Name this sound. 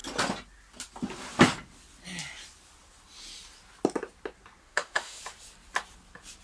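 tool handling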